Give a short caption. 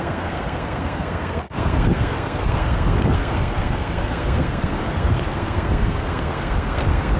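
A pickup truck passing on the wet highway.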